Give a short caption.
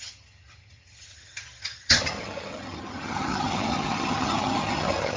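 Handheld butane torch lighting with a click.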